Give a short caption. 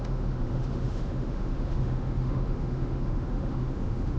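A car driving on a road.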